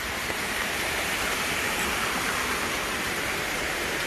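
Steady rushing of a mountain valley stream, mixed with rain falling heavily on the water and rocks; it grows slightly louder about half a second in.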